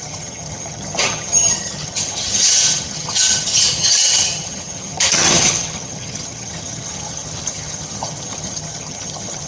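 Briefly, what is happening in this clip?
Water boiling hard in a stainless steel pot on an induction cooker, over a steady low hum.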